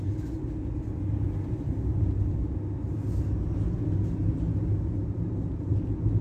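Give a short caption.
A car driving along a paved road: a steady low rumble of engine and tyre noise that swells and eases slightly with speed.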